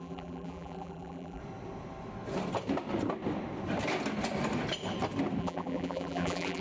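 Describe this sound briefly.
DK390A shoe-box finger-hole riveting machine working a box.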